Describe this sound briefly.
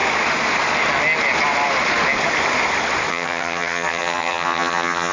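Motorboat under way at speed: water rushing and splashing along the hull over a steady engine drone.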